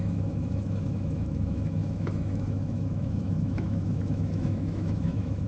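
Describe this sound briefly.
A pot of fish soup at a rolling boil on an induction hob, bubbling with a steady low rumble.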